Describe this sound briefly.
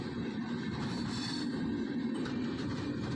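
Passenger train coaches rolling past close by at a level crossing: a steady, continuous rumble of wheels on the rails.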